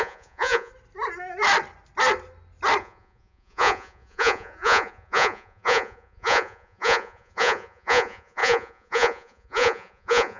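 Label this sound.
dog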